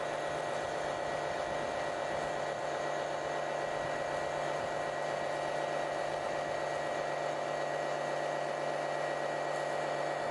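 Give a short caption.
Small electric motors of RC model fire trucks running with a steady, unchanging whine.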